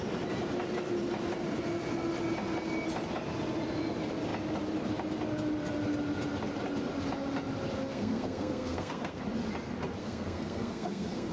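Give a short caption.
JR West 283 series limited express train pulling into the platform and slowing to a stop.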